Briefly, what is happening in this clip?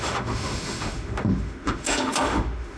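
Steel bracket and plastic coolant expansion tank knocking and clicking together as they are handled and a bolt is fitted by hand to hold them.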